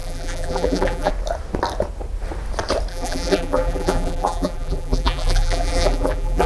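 Dog chewing and crunching treats with its snout inside a basket muzzle: faint, irregular crunching clicks.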